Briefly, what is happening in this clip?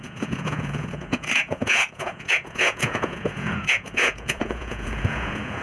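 A clear plastic bag crinkling and rustling as it is wrapped around a loudspeaker and handled into a cardboard box, in spells of sharp crackles.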